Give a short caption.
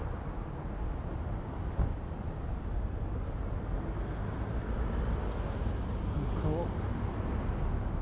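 Street traffic heard from a moving bicycle, with a steady low rumble at the microphone.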